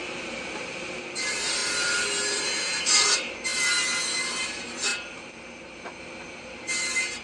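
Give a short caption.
Power saws cutting plywood, in several edited stretches. A few sharp knocks come first.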